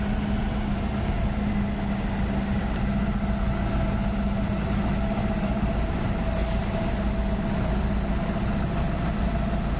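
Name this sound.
truck engine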